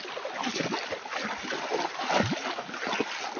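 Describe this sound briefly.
River water rushing and splashing.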